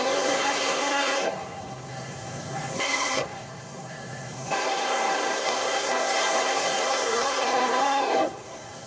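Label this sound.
train horn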